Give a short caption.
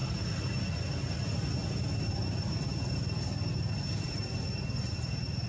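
Steady outdoor background noise: a low rumble with a constant thin high-pitched whine above it, unchanging throughout.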